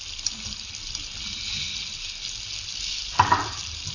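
Chicken pieces sizzling in an uncovered frying pan over a gas flame, a steady high hiss. The cooking liquid has all dried off, so the meat is frying in the pan.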